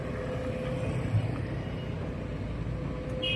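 Sumitomo hydraulic excavator running while it loads soil into a dump truck: a steady engine rumble with a constant mid-pitched whine. A brief high squeal sounds near the end.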